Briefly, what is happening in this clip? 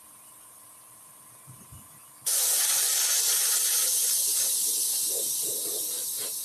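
SprayCraft SP50K dual-action airbrush spraying paint through a stencil.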